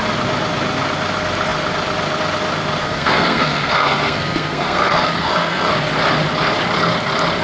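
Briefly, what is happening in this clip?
Truck engine running steadily.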